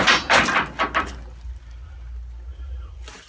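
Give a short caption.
Metal clanks and clinks from a long steel pipe being handled and propped against an old stationary engine.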